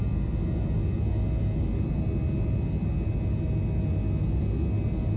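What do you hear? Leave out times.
Jet airliner engines heard from inside the passenger cabin while the plane taxis.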